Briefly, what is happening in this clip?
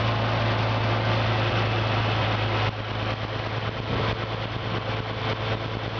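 International Harvester 460 tractor's six-cylinder gasoline engine idling steadily.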